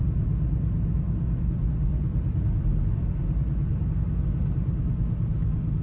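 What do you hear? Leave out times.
Steady low rumble of a car's engine and tyres, heard from inside the cabin while driving at road speed.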